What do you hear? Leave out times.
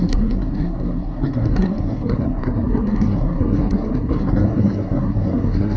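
Mountain bike rolling over a rough dirt and gravel track, heard through the handlebars: a steady low rumble of tyres and frame vibration, peppered with frequent small clicks and rattles.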